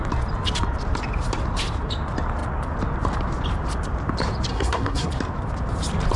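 Tennis play on a hard court: many short sharp knocks from ball strikes and bounces, mixed with footsteps and shoe scuffs, over a low rumble of wind on the microphone.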